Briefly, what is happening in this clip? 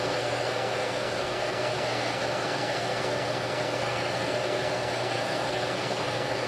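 Hydraulic press's electric pump motor running steadily: an even hum with a whine above it, unchanging throughout.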